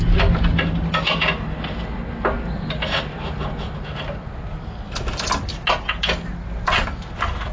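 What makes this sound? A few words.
knocking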